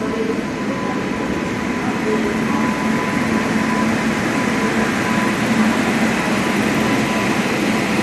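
Electric locomotive rolling slowly past on the track below: a steady running noise with a thin, even whine, growing a little louder as it comes by.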